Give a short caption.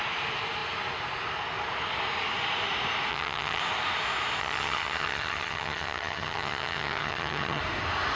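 Boeing 787 Dreamliner's GEnx turbofan engines passing low overhead on landing approach.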